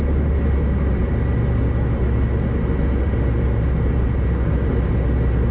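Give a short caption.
Steady cabin noise inside a Bombardier CRJ-900 jet in flight: a constant low rumble from its twin rear-mounted turbofans and the airflow, with a thin steady whine above it.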